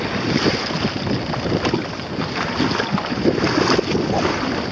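Water rushing and splashing against the hull of a small sailboat under way through choppy sea, with wind buffeting the microphone.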